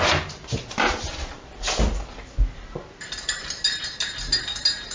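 A few kitchen knocks and thuds, the loudest about a second in. Then, from about three seconds in, a teaspoon clinks rapidly against the inside of a mug while stirring a cup of tea.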